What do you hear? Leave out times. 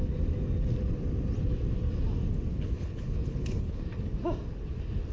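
Steady low rumble of wind buffeting the microphone of a camera on a moving bicycle, mixed with tyre noise on a concrete road.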